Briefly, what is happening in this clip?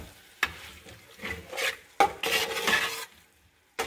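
Metal spoon stirring and scraping vegetables around a large metal pot in irregular strokes.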